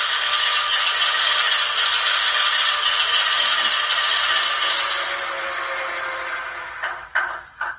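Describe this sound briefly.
GE diesel engine sound from an ESU LokSound V5 Micro decoder, played through tiny 9 mm × 16 mm sugar cube speakers in N scale Atlas Dash 8-40BW locomotives: a steady, thin, rattly running sound with no bass.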